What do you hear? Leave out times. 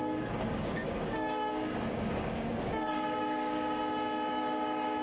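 EMD SD50 diesel locomotive under way, its 16-cylinder two-stroke engine running steadily over rail clatter.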